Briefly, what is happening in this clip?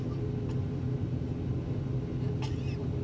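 Steady drone of an ATR 72 turboprop's engines and propellers, heard inside the cabin as the airliner taxis after landing.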